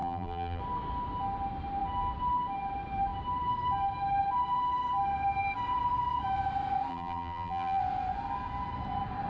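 Japanese ambulance siren sounding its two-tone hi-lo "pee-poh" pattern, switching between a higher and a lower pitch about every two-thirds of a second, over the steady rumble of road traffic.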